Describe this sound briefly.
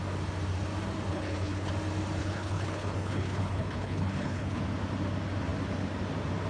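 Komatsu PC200 crawler excavator's six-cylinder diesel engine running steadily under load while the boom and arm move, a constant low drone with higher tones that rise and fall slightly.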